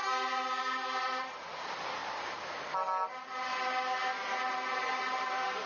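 Truck horn sounding in two long blasts, the first ending about a second in and the second starting about two and a half seconds in and running almost to the end, over the noise of a lorry passing close by.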